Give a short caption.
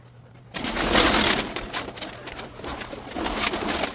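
Pigeons in a loft: several loud bursts of wing flapping as birds take off.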